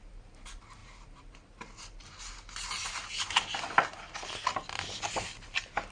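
A page of a large hardcover picture book being turned by hand: faint paper rustling and sliding with a few sharp clicks, starting about one and a half seconds in and growing louder about two and a half seconds in.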